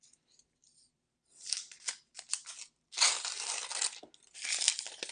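Paper wrap being peeled and torn off a new Apple 67 W USB-C power adapter: a few short papery rips, then a longer tearing rustle about three seconds in, and more rustling near the end.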